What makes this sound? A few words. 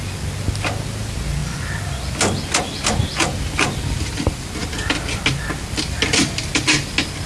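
bird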